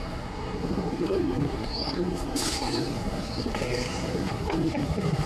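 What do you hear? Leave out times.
Pigeons cooing in a continuous low warble.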